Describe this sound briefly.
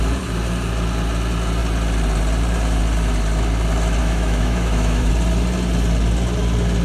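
Diesel engine of a Doosan DX140W wheeled excavator running at a steady speed while the machine works its boom and arm, a constant low rumble with an even hum.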